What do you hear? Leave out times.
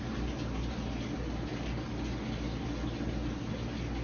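Steady bubbling and trickling of water from the pond's air-line aeration, over a low steady hum.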